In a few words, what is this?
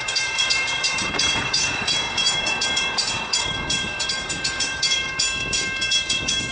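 crossing bell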